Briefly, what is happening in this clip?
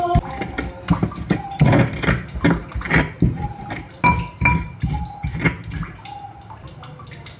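Stone pestle knocking and grinding against a stone mortar (Indonesian cobek and ulekan) as chilies, tomatoes and fried anchovies are crushed into sambal.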